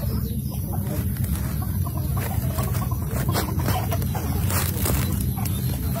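Light rustling and a few short clicks as a baby monkey scrambles over a woven plastic tarp and towel, over a steady low rumble, with a few faint short animal calls.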